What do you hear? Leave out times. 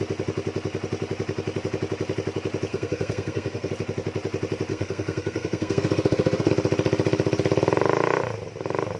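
Honda CB150R single-cylinder motorcycle engine idling steadily through a very long homemade exhaust pipe made of old cans.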